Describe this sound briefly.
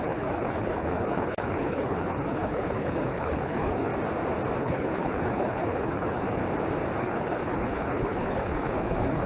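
Flowing river water rushing steadily.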